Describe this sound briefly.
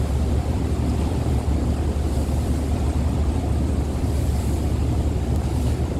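Steady low rumble of the Sakurajima ferry's engines heard from the open deck, mixed with wind on the microphone and the wash of the sea.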